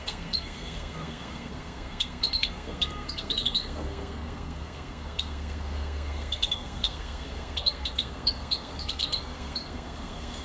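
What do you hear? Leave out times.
Caged European goldfinches calling.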